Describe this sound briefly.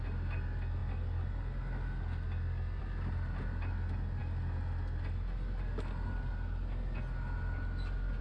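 Engine of a small shrimp trawl boat running steadily, a deep even hum that holds at one pitch.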